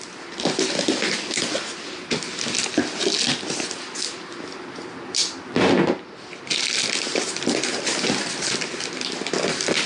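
A cardboard shipping box being opened by hand: a utility knife slitting the packing tape, then the flaps torn and pulled open and the plastic-wrapped box inside handled, with irregular scraping, tearing and rustling of cardboard and plastic. Two sharp, loud tearing sounds stand out, one at the start and one about five and a half seconds in.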